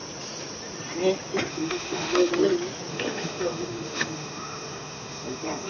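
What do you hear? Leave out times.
Steady high-pitched insect chorus (crickets and cicadas) droning throughout.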